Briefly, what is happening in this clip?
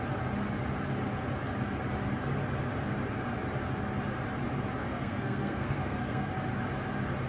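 KONE S MiniSpace traction lift car travelling between floors, giving a steady ride hum and rush with a few constant tones underneath.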